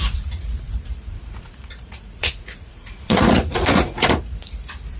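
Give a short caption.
Felt tip of a Stampin' Blends alcohol marker scratching back and forth across vellum cardstock in short stretches of zigzag scribbling, with several sharp clicks and taps in between.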